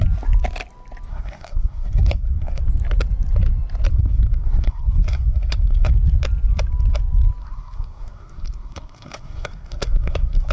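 A Doberman gnawing a raw frozen pig's foot: irregular crunches and clicks of teeth on bone and gristle, several a second. Underneath is a low rumble that comes and goes, dropping away for a couple of seconds after the middle.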